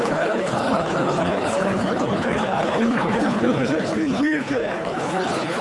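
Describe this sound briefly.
Several people talking over one another in continuous chatter, with no single clear voice.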